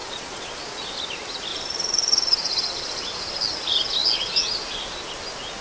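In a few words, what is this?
forest ambience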